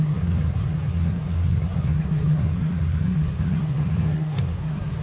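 Steady low motor drone with a slight pulse, carrying on without a break.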